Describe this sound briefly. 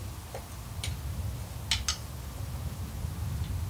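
Sparse, irregular sharp clicks and ticks over a low steady rumble.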